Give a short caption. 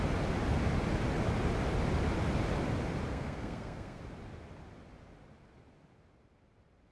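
Recorded waterfall sound.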